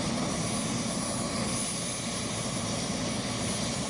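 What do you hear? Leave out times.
Turbine helicopter parked and running at ground idle: a steady rushing engine noise with a high, unbroken turbine whine, while it is being refuelled.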